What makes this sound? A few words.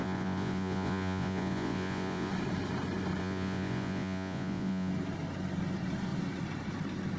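combine harvester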